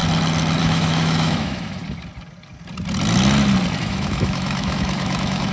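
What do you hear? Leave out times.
Engine of a large-scale RC model airplane running.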